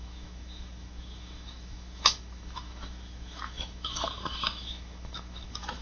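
Pages of a large hardcover art book being turned by hand, with faint paper rustling and crinkling. A single sharp click comes about two seconds in, then a cluster of crackling page rustles a second or two later.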